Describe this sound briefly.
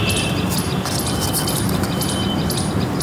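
Outdoor background: a steady low rumble with many short, high bird chirps scattered throughout.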